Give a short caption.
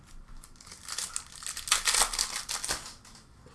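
Upper Deck hockey card packs and their box being opened by hand: wrappers ripping and crinkling, with the rustle of cards and packaging in uneven bursts.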